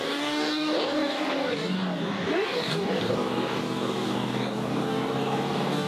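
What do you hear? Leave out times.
Car engine revving hard, its pitch swinging up and down again and again.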